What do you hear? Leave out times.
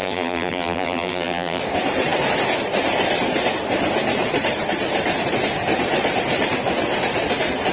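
Humsafar Express LHB coaches running past at speed, a loud steady rush of wheel-on-rail noise with many quick clicks of wheels over rail joints.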